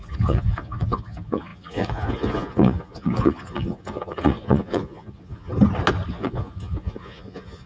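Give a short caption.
Irregular knocks, clicks and rustles of handline fishing gear being handled in a small wooden boat, with water splashing and dripping.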